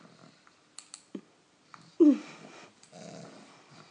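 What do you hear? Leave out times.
A pug with a pacifier in its mouth grunting and snuffling, with a few soft clicks.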